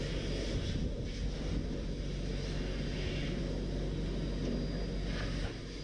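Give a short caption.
Electric canister air blower running steadily.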